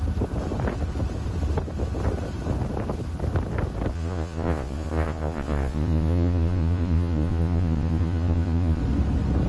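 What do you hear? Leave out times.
Ferry engine running with a steady low hum, with wind buffeting the microphone in irregular gusts.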